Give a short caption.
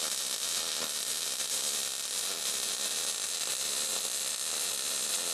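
MIG welding arc running a continuous bead on a steel wagon axle, welding the broken axle back together: a steady hiss with no break.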